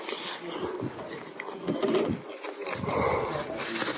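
A man chewing a big mouthful of spinach omelette, with soft, irregular mouth noises.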